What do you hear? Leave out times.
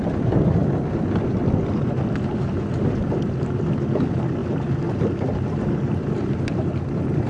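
Steady rushing and splashing of water as a large school of redfish churns the surface, with a few small splashes standing out.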